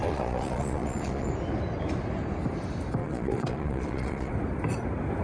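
Steady outdoor background hiss, with sharp knocks of a knife striking a wooden cutting board: three close together a little after three seconds in, then a couple of fainter ones.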